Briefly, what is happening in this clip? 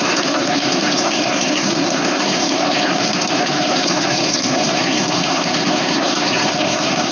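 Aquarium filter running: water trickling and splashing into the tank, with a steady hum and scattered small drips.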